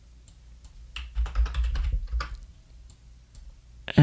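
Computer keyboard typing: a quick run of about ten keystrokes from about a second in to about two and a half seconds in.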